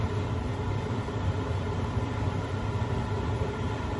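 Steady low rumble and hum of running machinery, unchanging in level.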